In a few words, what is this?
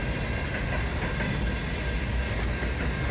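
freight train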